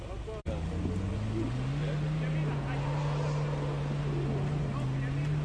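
Off-road 4x4's engine revving up and then held at high revs, with a noisy rush under it, as the vehicle claws up a rock step with its wheels throwing up dust. The revs climb for about a second and a half after a sudden cut about half a second in, then stay steady.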